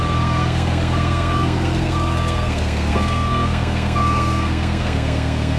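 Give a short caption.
Truck-mounted forklift engine running under load.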